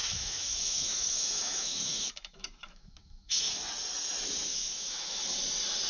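Compressed air hissing steadily from an air-hose blow gun, blasting chaff and trash off a tractor's radiator screen. The air cuts off for about a second midway, with a few small clicks, then blows again.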